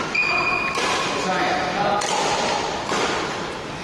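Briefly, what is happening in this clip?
Badminton rackets striking a shuttlecock.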